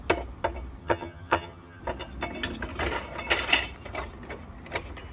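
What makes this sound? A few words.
tire changer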